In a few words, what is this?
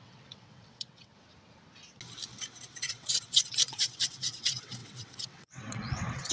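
bird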